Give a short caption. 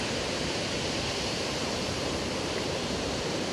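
Ocean surf breaking and washing up a sandy beach: a steady rush of waves that swells and eases slowly.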